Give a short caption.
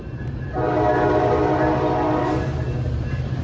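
Bilevel passenger cars rolling past on the rails.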